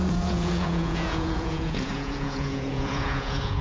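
Open-wheel formula race car's engine as the car passes at speed, loudest as it goes by, then the note steps down in pitch about two seconds in and runs on more quietly as the car pulls away.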